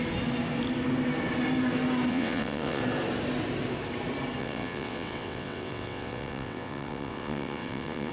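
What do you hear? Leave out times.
Avanti West Coast Class 390 Pendolino electric train running in along the platform. It grows louder as it approaches.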